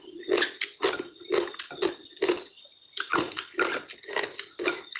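A person biting into crunchy sliced food and chewing it with the mouth close to the microphone: one sharp bite near the start, then crisp crunches about two to three a second, with a brief pause about two and a half seconds in.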